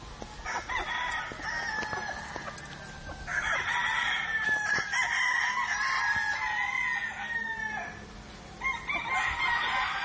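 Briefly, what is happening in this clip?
Chickens clucking and crowing, many pitched calls following one another, some overlapping.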